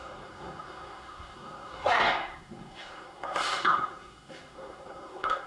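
Steel drywall trowel scraping through wet joint compound, with two short scrapes about one and a half and three and a half seconds in (the first the loudest) and a fainter one near the end, over a faint steady hum.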